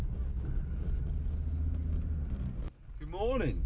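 Low, steady engine and road rumble heard from inside a pickup's cab while it is driven along a farm track; it breaks off suddenly near the end, and a man's voice follows over the cab rumble.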